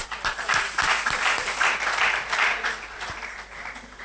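Clapping and applause: a run of sharp hand claps, about three a second, over a spread of clapping that fades away by about three seconds in.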